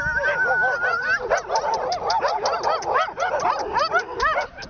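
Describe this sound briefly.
A person gives two long, slightly wavering whistles, and a pack of stray dogs answers with barking and yipping.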